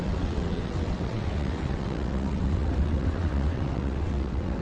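Steady street traffic noise with a low rumble.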